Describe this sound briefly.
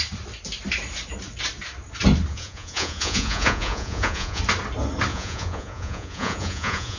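Knocks, bumps and door sounds of someone stepping out of a small enclosed cargo-trailer camper and moving about.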